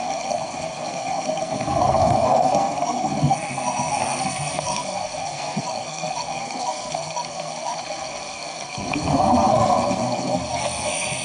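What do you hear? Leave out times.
Underwater sound of a scuba diver breathing through a regulator.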